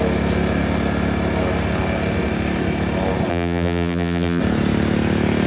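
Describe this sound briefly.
Honda UM2460 walk-behind rotary mower running steadily under load as it cuts grass.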